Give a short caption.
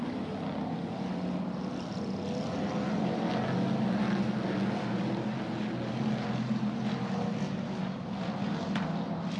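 A pack of hobby stock dirt-track race cars running together on the oval, many engines blending into one steady drone that swells louder and fades as the pack passes close.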